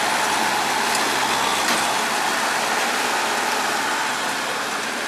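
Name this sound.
tractor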